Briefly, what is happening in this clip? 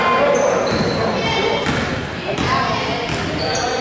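Basketball bouncing and being dribbled on a hardwood gym floor, with sneakers squeaking and players and spectators calling out, echoing in a large gymnasium.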